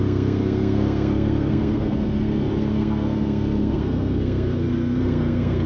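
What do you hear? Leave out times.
Can-Am Outlander 850 XT ATV's V-twin engine running at a steady riding speed.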